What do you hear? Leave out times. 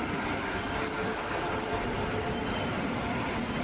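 Passenger train hauled by an electric locomotive rolling past along the platform: a steady rumble of wheels on rails.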